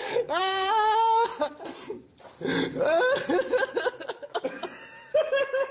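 People laughing and exclaiming, with a drawn-out high-pitched vocal cry about a second in.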